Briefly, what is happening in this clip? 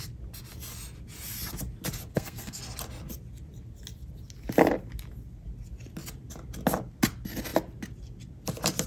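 Unboxing handling noise.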